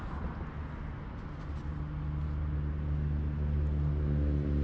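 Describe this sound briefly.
Road traffic: vehicle engines running in a steady low rumble.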